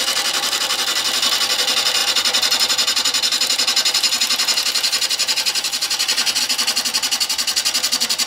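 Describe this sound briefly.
Ash wood spinning on a wood lathe against a turning tool.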